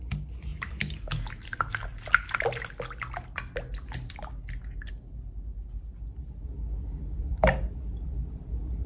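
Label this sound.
pouring and stirring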